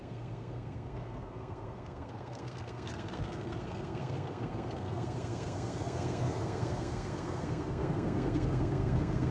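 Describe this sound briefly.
Automatic car wash heard from inside the car's cabin: water and soap foam sprayed over the windshield and body, with a muffled low rumble from the wash equipment. It grows steadily louder.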